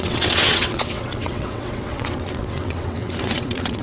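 Tissue paper and a cloth drawstring dust bag rustling and crinkling as a slide is unwrapped from its packaging, loudest in the first second, then faint crinkles.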